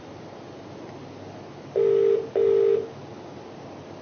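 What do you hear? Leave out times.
Telephone ringback tone over a desk phone's speaker.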